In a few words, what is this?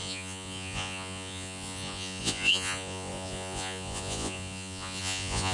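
outdoor ambience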